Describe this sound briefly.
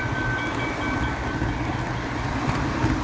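O gauge model train rolling along the track, heard from a camera riding on one of its cars: a steady rumble of wheels and motor with clickety-clack over the rail joints.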